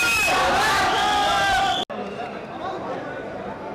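A group of men shouting and cheering, with long held yells. About two seconds in it cuts off suddenly to quieter crowd chatter.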